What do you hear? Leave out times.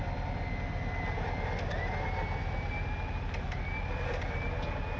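Harbor Freight Badlands electric winch on a pickup's front bumper running under load, reeling in its line to drag a stuck van sideways, over the steady hum of the idling truck.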